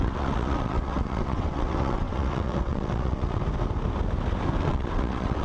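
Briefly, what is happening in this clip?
Aprilia Tuono's V-twin engine heard from the rider's seat, revving up and down in pitch as the bike accelerates and slows, under heavy wind rush on the microphone.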